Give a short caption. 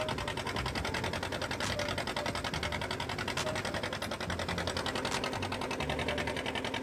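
Fishing boat's engine running steadily, with a fast, even mechanical chatter.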